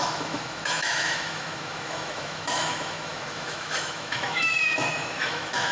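Metal spoon clinking and scraping against a stainless steel pot: several sharp clinks, the loudest about half a second in, and a short squealing tone shortly before the end.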